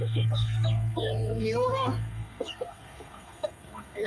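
Chickens clucking, with one longer drawn-out call a little after a second in, and small birds chirping high above them. Under them runs a low steady hum that stops about two and a half seconds in.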